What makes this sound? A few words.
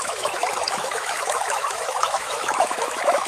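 stream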